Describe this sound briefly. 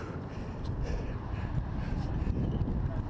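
Rumbling, scuffing noise of a head-mounted camera and a climber's body and shoes rubbing against granite while jamming up a crack, with scattered sharp clicks of climbing gear.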